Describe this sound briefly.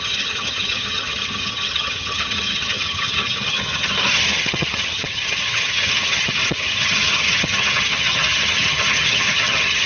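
Raw mutton pieces dropped into hot oil and fried onions in an aluminium pressure cooker, sizzling loudly and steadily from the moment the first pieces go in. A few sharp clicks are heard over the sizzle.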